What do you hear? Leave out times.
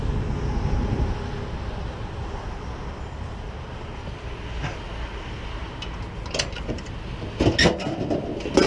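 Steady low rumble of freeway traffic.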